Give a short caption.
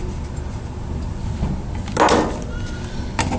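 Makita cordless impact driver tightening a lawn mower's blade bolt in several short bursts of hammering.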